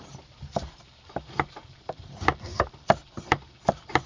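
Cleaver chopping young lotus stems on a round wooden chopping board: about ten sharp knocks of the blade striking the wood, irregularly spaced and coming faster in the second half.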